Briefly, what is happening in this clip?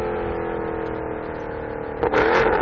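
Jaguar F-Type's supercharged V8 heard from inside the cabin at high speed.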